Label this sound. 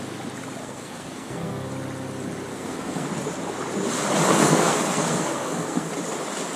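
ocean waves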